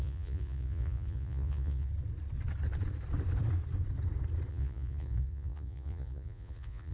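Mountain bikes riding slowly in a tight pack over a rough dirt trail: steady low rumble from the camera being shaken on the ride, with scattered clicks and rattles from the bikes.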